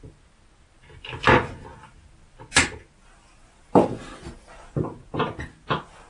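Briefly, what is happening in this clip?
Hard plastic Argo track segments knocking and clattering as they are handled and fitted together: a few separate knocks.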